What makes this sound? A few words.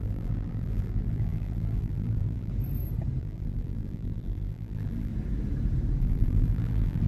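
car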